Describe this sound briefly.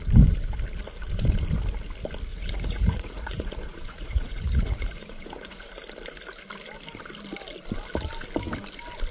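A small mountain trickle of water running over rocks, a steady splashing hiss.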